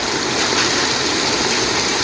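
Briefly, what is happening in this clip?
Pot of scotch bonnet chillies simmering in vinegar: a steady hiss with a few faint pops. The chillies are being cooked down until soft for a hot chilli paste.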